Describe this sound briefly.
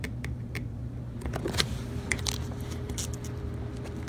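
Single-edge razor blade picking and scraping at the edge of PDLC smart film to get between its layers, with small clicks and crinkling of the plastic sheet.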